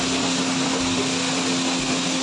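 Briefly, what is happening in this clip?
Self-service car wash high-pressure wand spraying a rinse of water onto a scooter.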